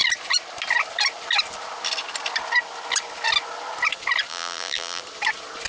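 Quick, irregular clicks of small metal parts being handled as an axlebox is fitted by hand onto the axle end of a miniature locomotive tender's wheelset. The clicks come several a second and thin out near the end.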